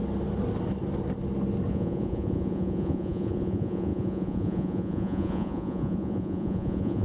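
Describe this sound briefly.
Steady engine and tyre noise of a car being driven at speed, heard from inside the car.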